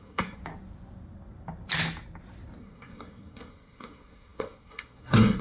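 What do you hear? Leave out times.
Aluminium ingots cast from a melted intake manifold being set down and stacked.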